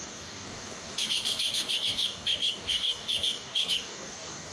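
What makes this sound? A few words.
kingfisher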